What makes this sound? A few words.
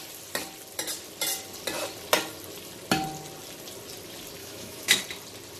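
frying pan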